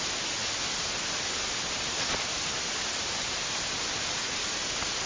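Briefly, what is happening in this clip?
Steady static hiss like an untuned TV, brightest in the treble.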